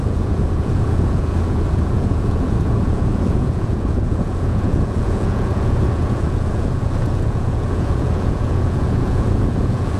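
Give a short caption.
Scooter engine running at a steady cruise, heard from an onboard camera with loud wind rushing on the microphone.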